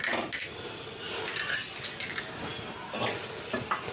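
An egg being cracked open with a steel knife over a clay pot: a few sharp clicks of blade and eggshell in the first second, then faint shell and handling clicks as it is pulled apart and dropped in.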